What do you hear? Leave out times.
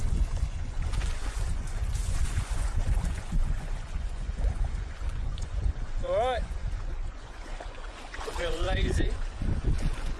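Wind buffeting an outdoor action-camera microphone as a steady low rumble.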